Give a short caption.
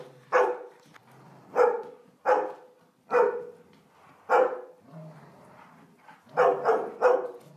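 Bernese mountain dog barking repeatedly in play, about ten loud barks.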